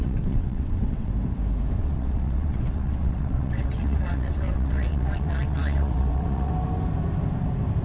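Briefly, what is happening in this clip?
Semi-truck cab interior while driving: a steady low engine and road drone that holds even throughout.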